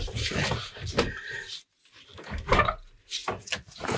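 Irregular plastic and metal knocks and rattles as the AC condenser is lifted by hand and worked free of the channels in the radiator's sides, with a short break about two seconds in.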